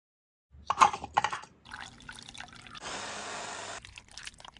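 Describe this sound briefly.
A run of short food-prep sounds.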